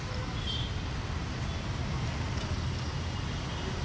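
Steady low rumble of road traffic on a busy city street.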